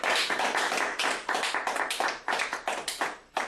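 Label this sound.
applause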